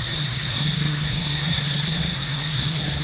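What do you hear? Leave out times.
Outdoor ambience of insects droning steadily on one high pitch over a low steady hum.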